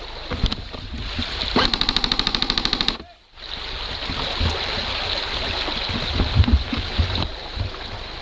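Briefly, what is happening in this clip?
Steady rushing of a shallow stream close to the microphone.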